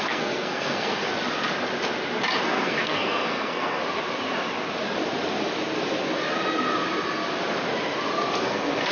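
The Smethwick Engine, a Boulton & Watt steam beam engine, running on steam: a steady noise with a few sharp clanks, the loudest about two and a half seconds in and just before the end.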